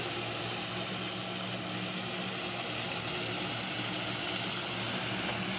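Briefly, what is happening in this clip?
Tractor diesel engine running steadily under load as it drives a rear-mounted rotavator through wet paddy mud.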